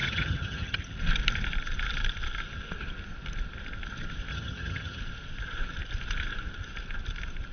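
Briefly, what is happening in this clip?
Mountain bike ridden at speed down a dirt trail: wind buffeting the microphone over steady tyre noise, with frequent knocks and rattles of the bike over bumps.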